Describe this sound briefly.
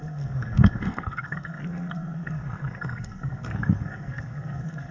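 Underwater sound picked up by a diver's camera housing.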